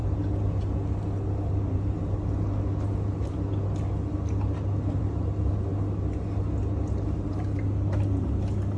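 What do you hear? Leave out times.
German shepherd eating chunks of raw meat from a glass bowl.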